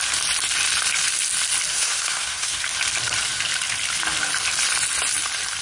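Catfish frying in hot cooking oil in a metal pan over a wood fire: a steady sizzle full of fine crackles, with a metal spatula stirring in the pan.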